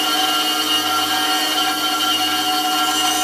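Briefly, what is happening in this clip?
Wadkin EQZ high-speed router table running at speed with a steady high whine.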